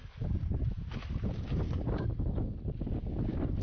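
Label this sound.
wind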